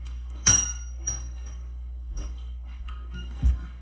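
A sharp clink with a brief high ring, then a fainter one, as eating utensils knock against a ceramic dish; a dull knock near the end, over a low steady hum.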